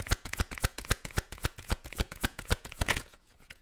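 A deck of tarot cards being shuffled by hand: a quick, even run of card slaps, about five or six a second, that stops about three seconds in, leaving a few faint card rustles.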